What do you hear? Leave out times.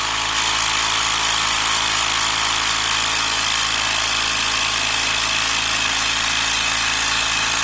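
Hilti 12-volt brushed quarter-inch hex impact driver hammering continuously under load as it drives a long TimberLOK screw into a log, at an even, unbroken level throughout.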